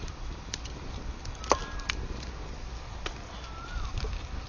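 Boiled potato being mashed and mixed by hand with sliced raw onion and dried red chillies in a steel plate, with a scattering of light sharp clicks against the plate. A bird chirps briefly in the background.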